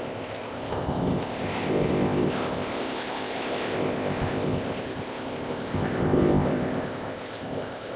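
Sea waves washing in slow swells, with wind buffeting the microphone.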